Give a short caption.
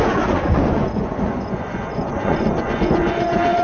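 Suspense background score.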